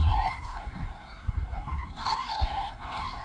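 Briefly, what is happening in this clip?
A flock of common cranes calling in flight: many overlapping trumpeting calls at once, over a low rumbling noise.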